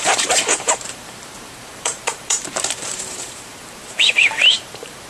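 Chihuahua puppies giving short, high-pitched whimpering cries, with a quick run of them near the end. Scuffling and a few sharp clicks come in the first half.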